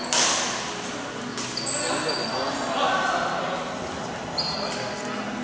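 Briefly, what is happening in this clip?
Badminton play in a large hall: several sharp racket strikes on the shuttlecock, with short squeaks of shoes on the court floor, all echoing in the room.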